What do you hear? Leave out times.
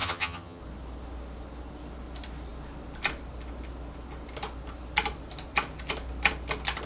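Computer keyboard keys clicking in irregular clusters as shortcuts are entered, over the steady low hum of a room fan.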